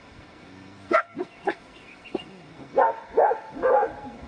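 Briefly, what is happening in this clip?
Dog barking.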